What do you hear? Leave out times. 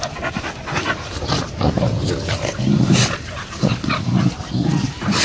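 Four-month-old Rottweiler puppies panting as they play and scramble, with short scuffling and rustling noises throughout.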